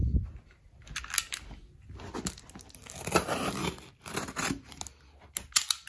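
Utility knife slicing through clear packing tape along a cardboard box seam, with crackling tape and scraping, rustling cardboard, and a few sharp clicks near the end.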